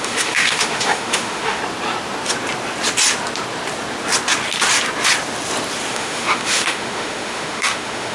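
Scattered light clicks and taps from a dog and a cat moving over a wooden floor and foam mat, batting at a fishing-rod wand toy, over a steady hiss.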